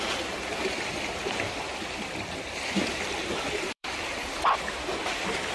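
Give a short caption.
Sea water lapping and washing against breakwater rocks, a steady wash of noise.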